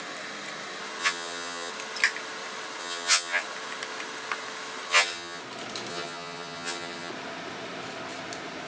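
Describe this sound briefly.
Woodworking assembly sounds: scattered light clicks and knocks of wooden parts and hardware being handled.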